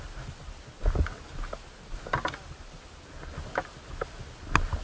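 Footsteps on loose rocks and stones: irregular scuffs and knocks, roughly one a second.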